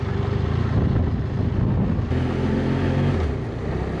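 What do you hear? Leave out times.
Motorcycle engine running while riding on the road, with wind noise on the microphone.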